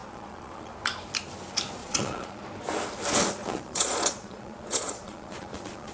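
A person slurping rice noodles from a bowl of soup: a few sharp wet mouth clicks, then three loud slurps about three, four and five seconds in.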